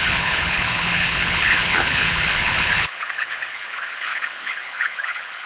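Steady rush of airflow and engine noise from a Piper PA-28 in flight low over the runway, heard from a camera under the wing. It cuts off suddenly about three seconds in, leaving a much quieter stretch with faint scattered clicks.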